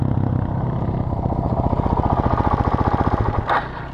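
Suzuki DR-Z400S's single-cylinder four-stroke engine running at low revs right beside the ground-level camera. Its firing pulses come as a fast, even train that grows louder and then stops about three and a half seconds in. Two sharp knocks follow near the end.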